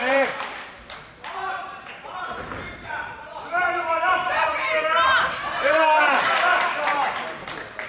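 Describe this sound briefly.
Voices shouting during a kickboxing bout, most likely cornermen and spectators, with sharp thuds of gloves and kicks landing between the shouts.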